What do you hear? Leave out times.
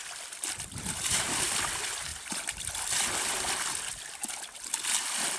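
Muddy water splashing and pouring as a plastic basin is scooped through shallow pond water and tipped out, in uneven surges.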